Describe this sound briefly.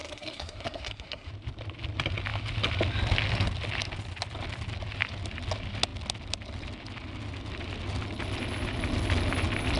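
Mountain bike riding down a gravel and dirt singletrail, heard from a handlebar-mounted camera: wind buffeting the microphone, tyres crunching over the ground, and the bike and camera mount rattling and clicking over bumps.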